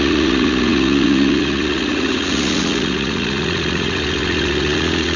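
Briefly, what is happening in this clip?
Kubota D1105 three-cylinder diesel engine running.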